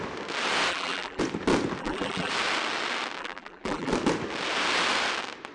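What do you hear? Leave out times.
Fireworks display: a string of loud launches and bursts, each trailing off into crackle.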